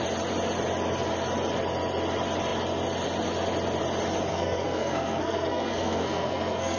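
A motor or engine running steadily: a high whine over a low hum and a hiss, the whine rising slightly in pitch at the start.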